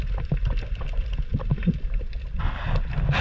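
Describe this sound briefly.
Underwater sound picked up by the camera: a steady crackle of fine clicks.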